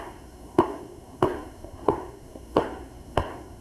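A person's upper and lower teeth tapped together six times at an even pace, about one and a half sharp clicks a second, as in the qigong teeth-tapping exercise.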